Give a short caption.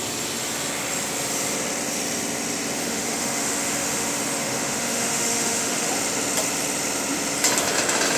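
Truck-mounted concrete pump running steadily, engine and hydraulics under load as its boom swings, with a held tone.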